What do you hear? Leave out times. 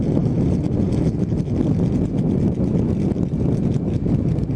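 Heavy wind buffeting on a helmet-mounted GoPro's microphone as a motorcycle rides at road speed: a steady, loud low rumble with no let-up.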